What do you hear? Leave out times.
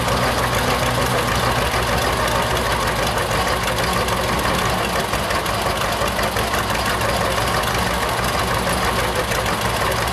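Several vintage John Deere two-cylinder tractor engines idling together, a steady, loud, rapid pulsing beat.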